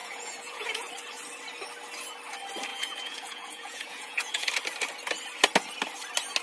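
Scooter's plastic front cowl being pressed and fitted into place by hand: a cluster of sharp plastic clicks and taps about halfway through, over a faint steady hum.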